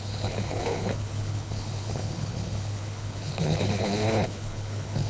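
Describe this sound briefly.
Pug snoring in its sleep.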